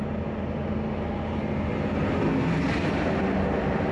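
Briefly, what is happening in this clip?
A Volvo FH540 truck's diesel engine idles steadily at a standstill while vehicles pass close by in the opposite lane, about six of them. Each one comes in as a rise and fade of engine and tyre noise.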